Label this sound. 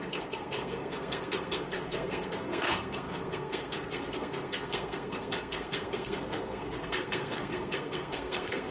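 pan support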